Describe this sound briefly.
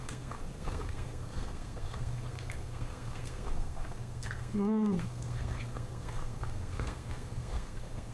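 Close-up biting and chewing of boiled corn on the cob, with many small crunchy clicks as the kernels are bitten off.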